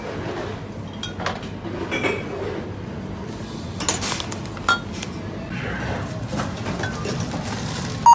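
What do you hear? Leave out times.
Glass bottles knocking and clinking against each other and a wire supermarket trolley as they are handled, over steady shop background noise.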